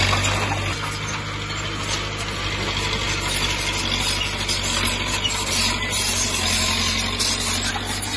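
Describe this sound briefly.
Heavy-machinery diesel engine running steadily with a low, even hum.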